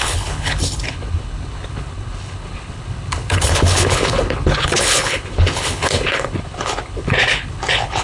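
Pages of a book being leafed through by hand: soft paper rustles and light taps, starting a few seconds in and continuing until the open book is held up.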